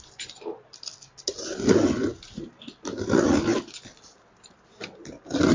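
Box cutter slicing through packing tape on a cardboard carton: three noisy strokes of about a second each, with the cardboard rustling.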